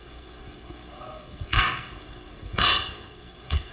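Three sharp hand claps about a second apart, echoing briefly in a hall; the first is the loudest and the last is faint.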